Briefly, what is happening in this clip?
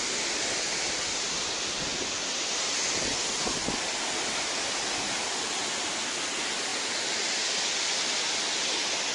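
Tirathgarh waterfall pouring down stepped rock ledges into churning white water: a steady rush of falling water.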